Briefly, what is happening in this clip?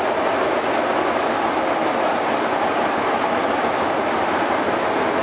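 A State Railway of Thailand diesel locomotive's engine running close by, loud and steady.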